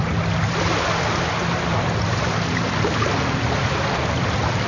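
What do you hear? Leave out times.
Surf on a rough, stormy sea.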